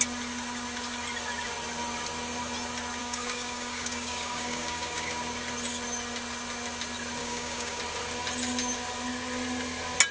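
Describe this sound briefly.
A steady, even machine hum with a few scattered faint clicks.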